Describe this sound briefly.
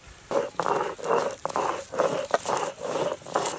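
A single sharp knock of a billhook blade striking a coconut.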